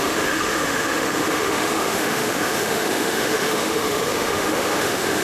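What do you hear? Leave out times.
Hand-held blow dryer with a flat concentrator nozzle running steadily, blowing hot air onto an adhesive skin on a wristband to make the adhesive tacky and shrink the skin onto the band.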